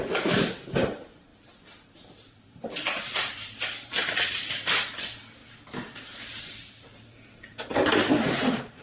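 Intermittent rustling and light clicks and knocks of hands handling plastic milk-jug planters.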